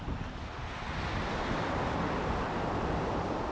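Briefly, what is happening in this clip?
Ocean surf breaking on the beach.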